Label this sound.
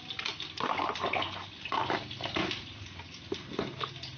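mortar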